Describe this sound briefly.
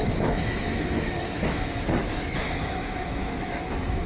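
Enoshima Electric Railway (Enoden) train pulling into the station, its wheels clicking over the rail joints and squealing briefly as it brakes.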